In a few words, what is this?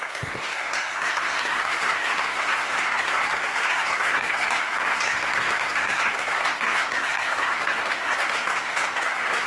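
applause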